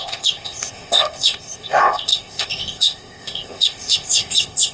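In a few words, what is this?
crossbill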